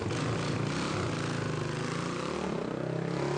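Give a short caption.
Yamaha SR400 custom motorcycle's single-cylinder four-stroke engine revving and pulling away, its pitch climbing and dropping back several times as it accelerates.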